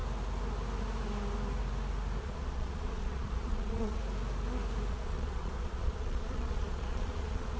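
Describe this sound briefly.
A large mass of honeybees buzzing steadily as they pour out of a nest inside a car door and cluster on a hive box, driven out by Bee Quick repellent.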